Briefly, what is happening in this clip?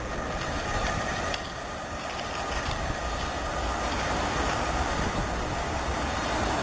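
Wooden electric tram of the Sóller line running on street-embedded rails, a steady rolling rumble of wheels on track.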